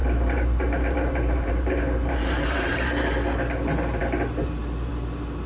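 Soft crackles and rustles of crumbled ground beef being sprinkled by hand onto crisp chips on a plate, over a steady low hum.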